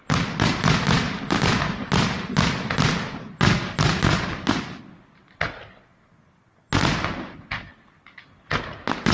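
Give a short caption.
Aerial firework shells bursting in a display: a few single bangs.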